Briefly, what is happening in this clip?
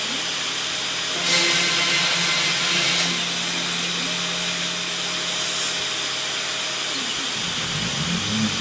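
A 400 W spindle on a hobby CNC router runs with a steady whine while it drills holes in an MDF board.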